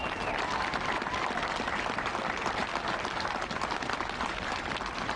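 Audience applauding: a steady round of clapping.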